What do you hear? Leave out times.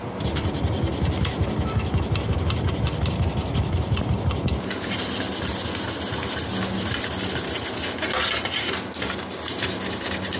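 Sandpaper rubbed by hand over the plastic case of a Panasonic landline desk phone, in rapid back-and-forth scratchy strokes.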